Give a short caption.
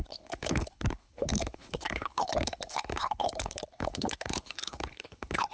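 Close-miked crunchy chewing: food being bitten and chewed with many sharp crunches in quick succession, as in an eating ASMR track.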